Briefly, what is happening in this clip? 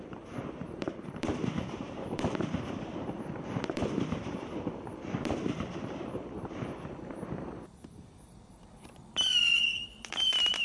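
Consumer fireworks from a cake-and-rocket crate.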